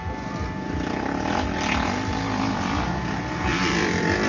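Motocross bike engines running on the dirt track, one revving up with its pitch rising over the second half.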